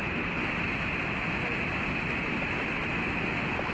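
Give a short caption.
Steady, even roar of the Iguaçu waterfalls and the churning river below them, with wind noise on the microphone.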